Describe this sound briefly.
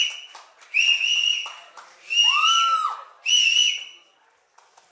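Spectators whistling loudly: about five shrill whistles that rise and fall in pitch, the first long and lower.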